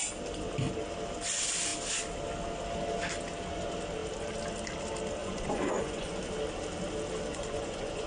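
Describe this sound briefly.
Metal cooking pot and lid being handled: a few light clinks and knocks.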